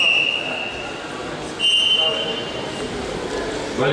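Referee's whistle blown twice in long steady blasts, the second slightly higher, stopping the sambo bout after an armlock. Faint voices echo in the hall between the blasts.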